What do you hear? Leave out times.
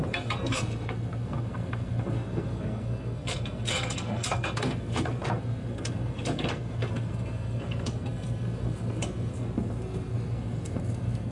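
Scattered clicks and knocks of a metal mount bracket and screws being handled and fitted on the plastic back of a flat-panel TV.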